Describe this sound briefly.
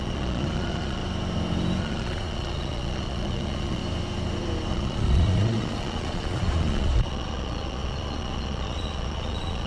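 Vehicle engine idling steadily, its revs rising and falling a few times, over a steady high-pitched drone.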